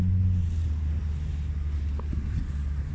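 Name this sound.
outboard motor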